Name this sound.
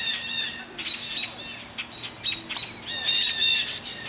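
songbird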